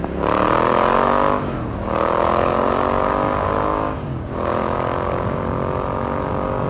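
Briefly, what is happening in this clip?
Ducati Sport Classic's air-cooled L-twin heard on board while riding, with several hard accelerations.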